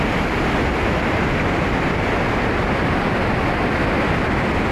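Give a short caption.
Steady, unbroken rushing of a swollen mountain river in flood, its muddy water churning through rapids around boulders.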